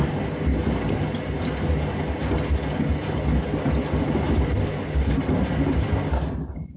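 Candy front-loading washing machine drum turning a load of shoes in sudsy water on a delicates wash. The motor hums low and steady while the shoes knock unevenly against the drum, with a few sharp clicks. The sound cuts off near the end.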